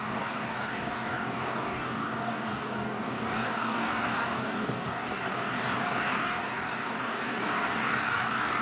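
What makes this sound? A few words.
diesel engine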